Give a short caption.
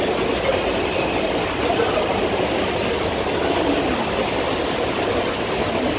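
Steady ambient hubbub of a large, busy airport terminal: distant voices blurred into a continuous wash of noise.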